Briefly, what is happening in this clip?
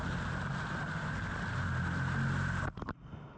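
Loud, steady rush of floodwater running hard down a flooded street.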